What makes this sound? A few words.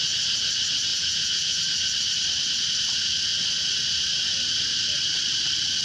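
insects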